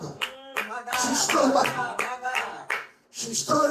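A few sharp hand claps at uneven intervals, mixed with a raised voice during a sermon.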